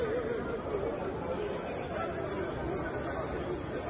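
Crowd chatter: many people talking at once around an arriving convoy, with no single voice standing out.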